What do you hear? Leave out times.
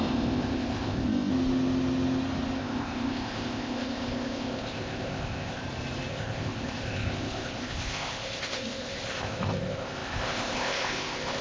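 Excavator's diesel engine running steadily under load as it digs out a spot in the mud and sand, its pitch wavering slightly as the hydraulics work.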